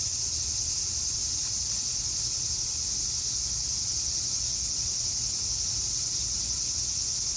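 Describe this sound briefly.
Cicadas singing in a steady, unbroken high-pitched drone, with a low steady rumble underneath.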